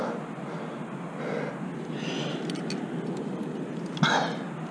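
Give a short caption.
A rock climber breathing hard while straining up a crack: several heavy exhales.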